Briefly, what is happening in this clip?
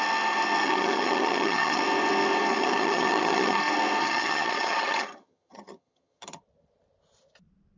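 Benchtop drill press running at a steady speed with its bit on a small steel hex and axle shaft clamped in the vise.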